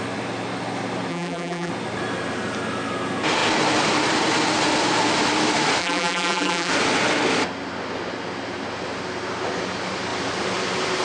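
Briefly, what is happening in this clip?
Electric commuter trains at a station platform. First comes a low, steady hum from a train standing at the platform.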